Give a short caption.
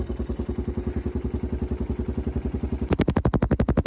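A few light clicks.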